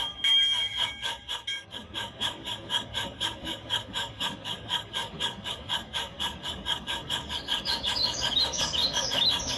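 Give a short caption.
Model steam locomotive's sound unit chuffing in a steady, rapid rhythm as the train runs, with clusters of bird chirps over it.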